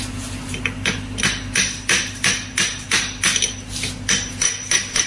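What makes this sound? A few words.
socket wrench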